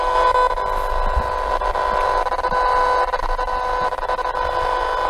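Cheap portable multiband radio's speaker on shortwave, giving out a steady hiss with a constant whine of several steady tones and no station audible. The owner suspects this noise is electrical interference from his recording area rather than the radio itself.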